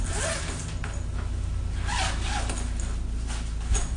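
A zipper on a black soft-sided case being pulled open in two strokes, one about half a second in and a longer one around two seconds in, over a steady low hum.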